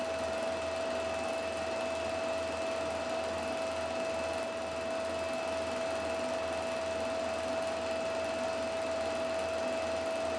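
Film projector running: a steady mechanical whir with a constant high-pitched hum.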